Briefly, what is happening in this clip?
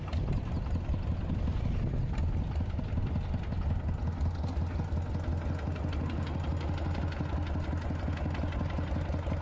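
Single-cylinder diesel engine of a two-wheel walking tractor running under way while it pulls a trailer, an even, fast chugging.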